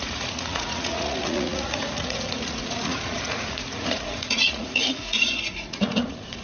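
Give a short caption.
Scrambled eggs sizzling in oil in a metal wok. A perforated metal skimmer scrapes and clinks against the wok as the eggs are scooped up.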